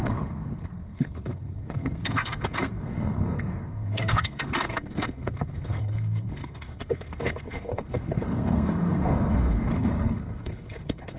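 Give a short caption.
A silicone intercooler charge pipe being worked into place by hand among the engine-bay hoses. Rubbing and scraping, with scattered clicks and knocks.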